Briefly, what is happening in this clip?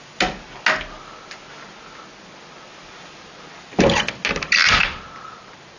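Closet door being handled, making sharp knocks and clacks.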